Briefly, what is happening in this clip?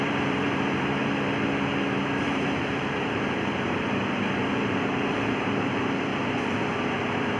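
Diesel generator set running steadily under power, a dense even engine and alternator drone with a low hum.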